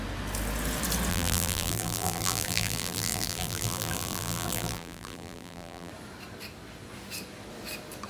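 Kitchen faucet running into a stainless steel sink as a potato is rinsed under the stream. The water stops about four and a half seconds in, leaving faint clicks and scrapes of handling.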